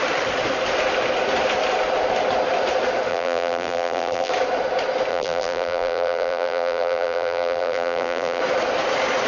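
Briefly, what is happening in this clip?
O scale model train running on tinplate three-rail track: a steady electric motor hum with a dense clatter of wheels clicking over the rail joints.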